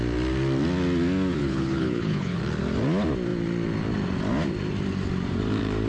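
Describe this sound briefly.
Motocross dirt bike engine heard from on board, revving up and dropping back again and again as the rider accelerates, shifts and rolls off on the track.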